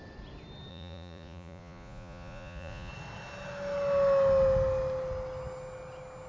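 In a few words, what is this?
RC airplane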